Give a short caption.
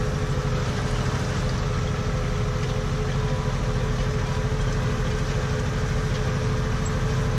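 Steyr 964 Turbo tractor's turbocharged diesel engine running steadily under load, heard from inside the cab, with a steady whine over the low drone as it drives a PTO-powered rotary rake.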